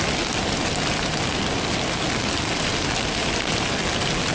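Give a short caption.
Steady rain pattering on window glass together with a crackling wood fire, with occasional sharp pops standing out several times.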